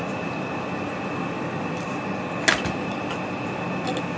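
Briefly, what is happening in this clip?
Scattered light taps and clicks, about ten of them at irregular intervals, as munchkin cats swat and paw at a cat-teaser wand toy.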